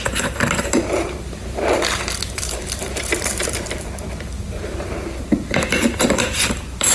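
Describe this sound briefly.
Hands handling a plastic character toy figure: quick clicks, taps and light knocks in three bursts.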